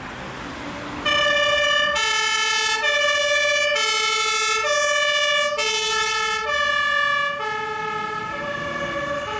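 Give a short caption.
Fire-truck diesel engines running as the trucks leave the station, with traffic noise around them.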